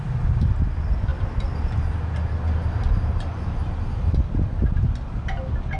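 Gusty wind buffeting the microphone, a low uneven rumble that strengthens about half a second in, with a few faint clicks and short chirps over it.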